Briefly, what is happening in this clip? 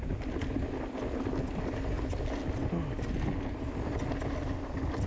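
Mountain bike descending a dry, dusty dirt trail: tyres rolling over loose dirt and the bike rattling, with wind buffeting the handlebar-mounted camera's microphone.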